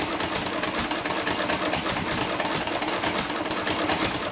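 1937 Stover single-cylinder hit-and-miss stationary engine running flat out with a rapid, even exhaust beat. It fires on every cycle instead of coasting between firings: a worn piece on the governor linkage fails to hold the exhaust valve open, so the governor cannot regulate the speed.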